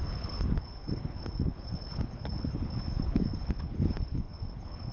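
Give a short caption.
Bell crickets (suzumushi) singing.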